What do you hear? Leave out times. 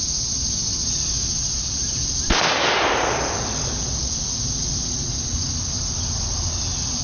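Five single shots from a Ruger Standard .22 pistol firing high-velocity CCI Stinger .22 Long Rifle rounds.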